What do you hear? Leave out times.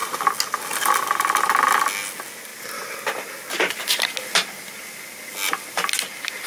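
Tri-ang OO-gauge model train (a class 47 diesel locomotive pulling coaches) running on its track: irregular sharp clicks and knocks as the wheels cross rail joints and points, with stretches of a steadier whirring hum from the running train.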